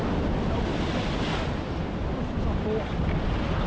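Wind blowing across the microphone over the steady wash of sea waves on a rocky shore.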